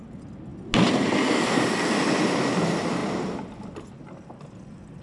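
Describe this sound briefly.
Crash test of a small helicopter fuselage dropped on cables.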